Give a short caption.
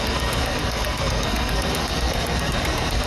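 Electric hand mixer running steadily, its motor whirring as it spins a utensil in the beater socket.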